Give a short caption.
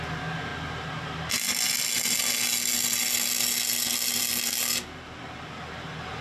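Arc welding: weld beads being laid onto worn forging dies to build up the worn-away spots.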